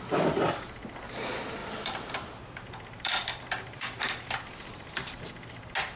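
Light metallic clicks and clinks of a BMW single VANOS unit being rotated and worked onto the exhaust camshaft sprocket, its splines not yet catching. The clicks come irregularly, a few sharper knocks among them, mostly in the second half.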